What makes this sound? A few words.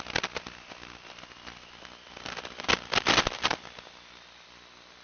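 radio static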